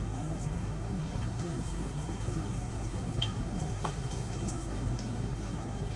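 Besan-battered bottle gourd slices frying in hot oil in a kadai: a steady sizzle with scattered small pops and crackles, over a constant low hum.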